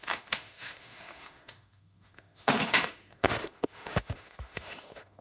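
Handling noise from the recording device as it is picked up, moved and propped in place: scattered clicks and knocks, a louder rustle about two and a half seconds in, then several dull thumps.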